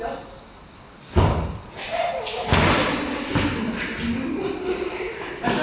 Quartier du Biéreau, Ottignies-Louvain-la-Neuve, Belgique - Playing football
Sunday afternoon, annoyed children play football in a huge hall with loud reverb.